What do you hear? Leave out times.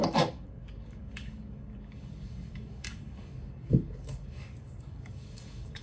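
Rustles and light clicks of a charger cable being coiled and handled.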